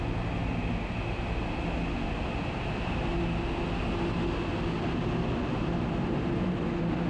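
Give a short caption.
Tokyo Metro Marunouchi Line train running: a steady rumble of wheels on rail, with the traction motors' whine slowly rising in pitch as the train gathers speed.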